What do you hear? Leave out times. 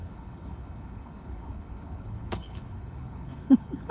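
Steady high chirring of insects over faint outdoor background.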